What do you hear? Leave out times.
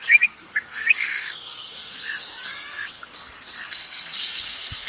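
Pied avocets calling.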